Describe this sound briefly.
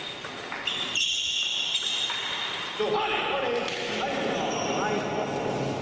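Table tennis ball clicking back and forth between paddles and table during a short rally, in a large hall.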